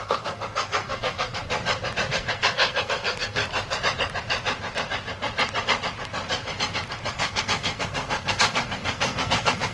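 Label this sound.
steam locomotive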